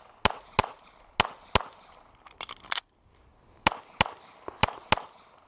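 Compact carry pistol firing a string of about eleven shots, mostly in quick pairs about a third of a second apart. The shots are double-taps on successive targets, with a roughly one-second pause after the middle.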